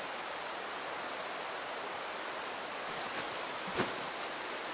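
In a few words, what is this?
insects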